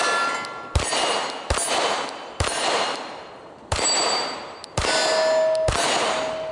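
Glock 19 9mm pistol with a Radian Ramjet barrel and Afterburner compensator fired in a slow string of shots about a second apart at a 6-inch steel plate, each hit making the steel ring. The compensator makes the shots noticeably louder. After the last shot, about five and a half seconds in, the plate's ring fades away.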